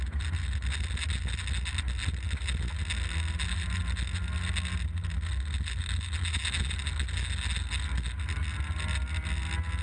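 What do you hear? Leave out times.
Rally car engine on a gravel stage, growing louder as it approaches, its pitch rising and falling through gear changes.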